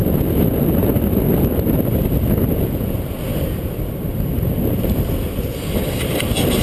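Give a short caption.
Airflow buffeting the microphone of a camera on a paraglider in flight: a steady, loud low rumble.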